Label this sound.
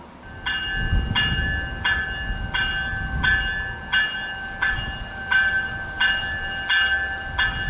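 train bell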